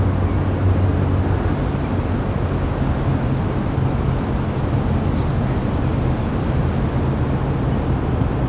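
A steady low engine-like hum with a rushing noise over it, unchanging in level.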